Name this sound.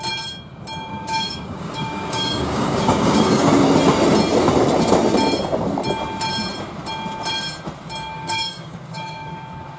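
crossing bell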